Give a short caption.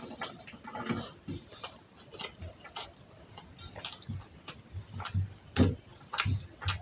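A man chewing rice and curry with his mouth close to the microphone.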